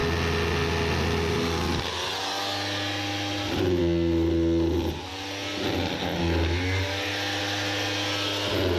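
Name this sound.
breaker hammer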